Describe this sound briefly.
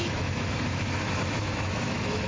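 Converted bus engine running steadily under way, a low drone with road noise heard inside the cab.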